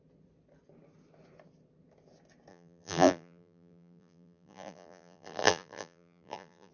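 Small cardboard blind box being handled and opened by hand: a short sharp sound a little under three seconds in, then scattered cardboard clicks and rustles as the flaps are pulled open, the loudest a little after five seconds in.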